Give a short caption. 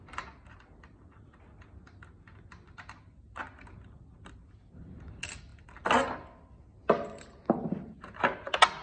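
Parts of a Honda GX390's air cleaner being taken apart.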